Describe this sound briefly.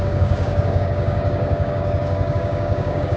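Detroit Diesel Series 50 diesel engine and drivetrain of a 1999 New Flyer D40LF city bus under way, heard inside the passenger cabin.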